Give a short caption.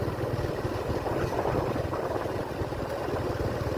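A motorbike's engine running steadily as it travels along a road, with a continuous low rumble.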